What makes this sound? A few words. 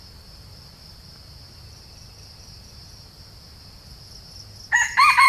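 rooster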